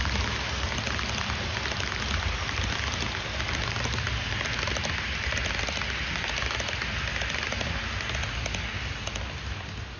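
HO-gauge model passenger train rolling past on the track: a dense, fine rattle of its metal wheels on the rails, like rain, that fades away near the end as the last cars go by.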